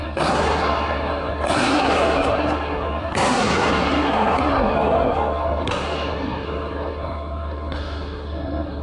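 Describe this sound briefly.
Badminton racket strokes hitting a shuttlecock during a rally, a series of sharp cracks that ring on in the hall's echo.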